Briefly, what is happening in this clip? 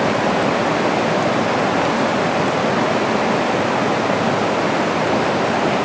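Rushing river water tumbling through a rocky riffle and rapids: a steady, even rush with no change.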